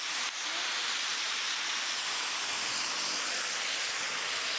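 Steady hiss of heavy rain and wet traffic on a flooded street, with a vehicle engine rumbling low from about halfway through.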